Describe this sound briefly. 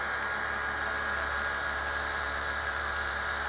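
Fly Products paramotor's engine and propeller running steadily at constant cruise power in flight, one unchanging engine note.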